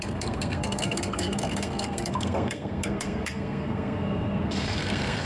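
A wire whisk beats eggs in a glass bowl, making a fast run of clinks against the glass. After a short pause, a steady sizzling hiss starts near the end as the beaten eggs go into a hot frying pan.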